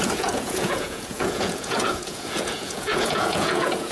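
Wooden handcart rattling and knocking as it is pushed over rough grassy ground, with irregular clatter that thickens about three seconds in.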